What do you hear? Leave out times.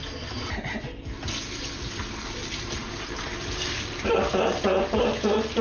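Kitchen tap running into a stainless steel sink while dishes and hands are rinsed under the stream.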